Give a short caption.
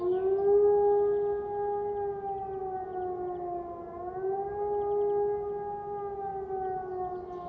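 Hörmann pneumatic high-power siren heard from about 3 km away, sounding the German 'warning of the population' signal.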